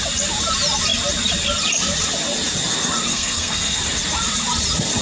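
Wetland ambience: scattered short bird chirps and calls over a steady high hiss and a low background rumble.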